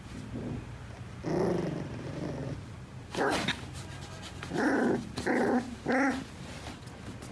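Young English cocker spaniel puppy growling and yapping: a low, drawn-out growl about one and a half seconds in, then a sharp yap, then three short yaps in quick succession.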